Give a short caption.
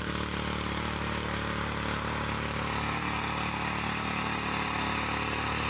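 Mitsubishi motor tiller's small engine running steadily under load, its tines churning through loose garden soil.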